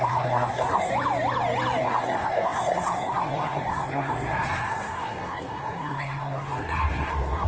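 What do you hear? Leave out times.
A siren yelping.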